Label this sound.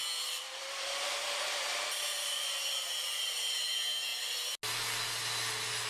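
angle grinder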